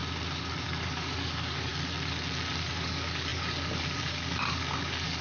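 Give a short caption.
Beaten egg sizzling as it fries in hot oil in a nonstick pan, stirred and scrambled with a spatula, with a few sharp clicks of the spatula.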